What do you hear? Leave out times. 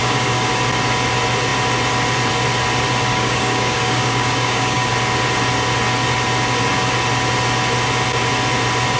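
Gas furnace's draft inducer fan running with a steady hum while the hot surface igniter heats.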